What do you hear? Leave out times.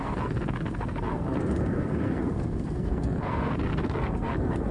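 Steady low rumbling wind and trail noise while riding a rig pulled by a running team of four husky-type sled dogs, with faint light clicks scattered through.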